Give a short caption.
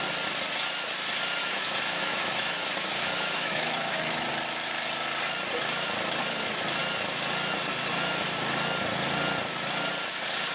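Small petrol engine of a hydraulic vertical log splitter running steadily while logs are split.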